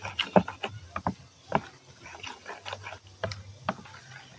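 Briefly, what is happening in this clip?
Wooden spoon stirring a thick breadfruit mixture in a plastic bowl.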